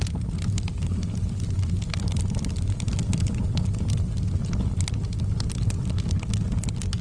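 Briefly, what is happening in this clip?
Log fire burning in a fireplace: a steady low rumble of flames with frequent, irregular sharp crackles and pops from the burning wood.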